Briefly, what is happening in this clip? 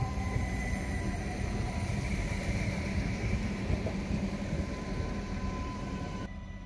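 Adelaide Metro 3000-class diesel railcars approaching and passing close by.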